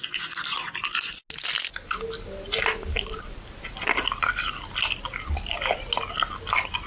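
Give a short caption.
Close-miked biting, crunching and chewing of sweets, among them a piece of chocolate, in a run of short clips broken by brief silent cuts.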